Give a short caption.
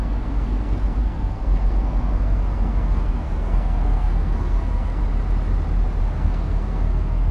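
A procession of diesel farm tractors driving slowly past at close range, a steady, loud, low engine rumble; a Fendt Favorit 712 Vario passes closest.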